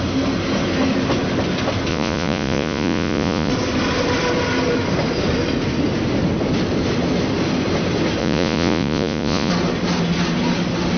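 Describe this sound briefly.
CSX intermodal freight train's flatcars loaded with highway trailers rolling past close by: a loud, steady rumble of steel wheels on rail, with runs of clicking as the wheels cross rail joints.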